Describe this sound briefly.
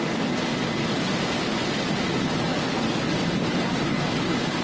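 Steady rush of river water along the hull of a tour boat under way, mixed with the boat's engine drone.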